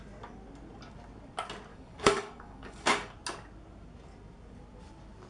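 Hands handling a dismantled exhaust fan: four sharp knocks and clacks of its frame and parts, bunched between about one and a half and three and a half seconds in, the second the loudest.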